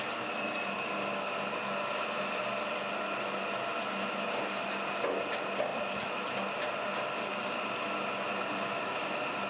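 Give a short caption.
Concrete reclaimer plant running: a steady mechanical drone with a constant high whine, and a few faint clicks and rattles through it.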